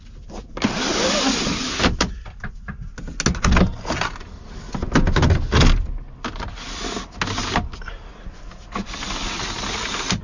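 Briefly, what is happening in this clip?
Plastic roof skylight of a camper van being pushed open by hand, with its pleated blind and fly screen slid back. Several sliding rasps mixed with sharp plastic clicks and knocks.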